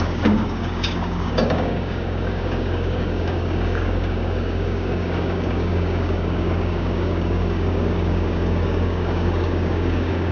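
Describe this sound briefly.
Bobcat skid-steer loader's diesel engine running steadily while towing a tractor on a chain, with a few short clanks.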